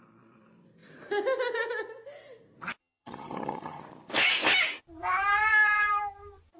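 Cats crying and hissing: a short cry about one and a half seconds in, a sharp hiss about four and a half seconds in, then two long drawn-out yowls near the end.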